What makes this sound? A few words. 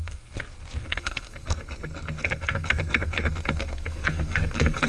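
airsoft gun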